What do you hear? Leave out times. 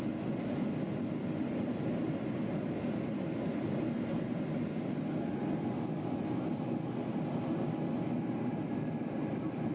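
Steady cabin noise of a Boeing 777-300ER on descent: a low, even roar of airflow and its GE90 turbofan engines, with a faint steady high tone over it.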